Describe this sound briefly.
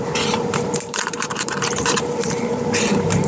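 Passion Planner water-based highlighter markers stroked across planner paper in swatch after swatch, a soft scratchy drag of felt tips broken by many small clicks and taps of markers and caps being handled.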